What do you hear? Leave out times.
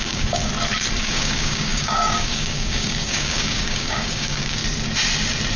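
Flour-dredged fish pieces frying in a skillet with a steady sizzle as they are turned over with metal tongs, which click against the pan a few times.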